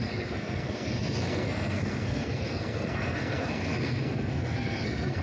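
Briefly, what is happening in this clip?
Double-stack intermodal freight cars rolling past close by: a steady, loud rumble of steel wheels on rail, with a regular clatter of wheels running over the rail joints.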